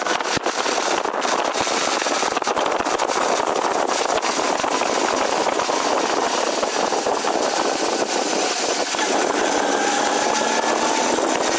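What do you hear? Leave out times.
Suzuki GT550 two-stroke triple motorcycle with a sidecar running along the road, heard from the rider's position under a steady rush of wind noise.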